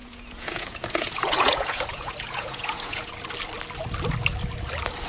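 Water trickling and splashing around a small boat moving under an electric outboard motor. A faint steady motor whine comes in about halfway through.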